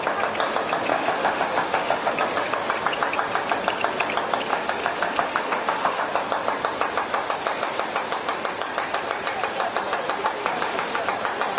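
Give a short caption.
Rotary plastic cap molding machine running.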